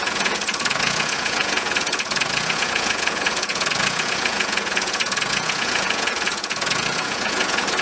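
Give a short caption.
Nuffield DM tractor's diesel engine idling steadily.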